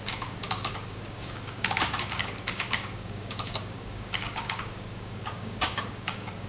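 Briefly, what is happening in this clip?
Typing on a computer keyboard: irregular bursts of keystroke clicks with pauses between them, over a steady low hum.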